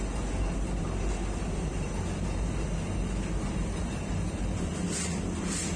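Bakery machinery running: a loud, steady mechanical rumble from the motors of the lavash production line, with a few sharp ticks near the end.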